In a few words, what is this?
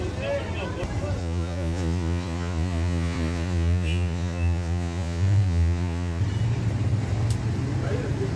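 traffic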